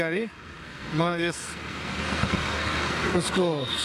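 Road traffic passing close by: a vehicle's engine and tyre noise growing louder over about two seconds, with short snatches of a man's speech.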